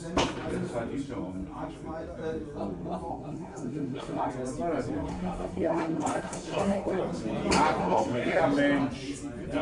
Rüttenscheid, Essen, Deutschland - die eule
die eule, klarastr. 68, 45130 essen